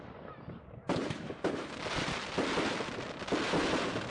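Consumer firework cakes firing shots that burst overhead. About a second in a sudden, loud, dense rush of crackling and bangs starts and keeps going.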